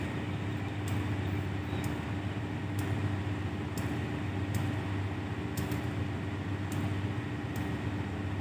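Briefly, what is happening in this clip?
Steady low rumble of a distant diesel-electric train locomotive approaching.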